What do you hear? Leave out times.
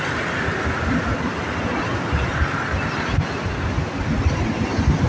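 Regional jet on approach, its engines a steady distant jet hiss.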